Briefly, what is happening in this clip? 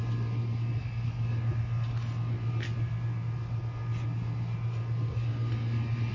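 Steady low mechanical hum.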